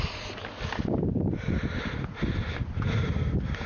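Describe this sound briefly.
Handheld camera microphone carried outdoors while walking: loud, uneven rumbling and thumping from wind and handling.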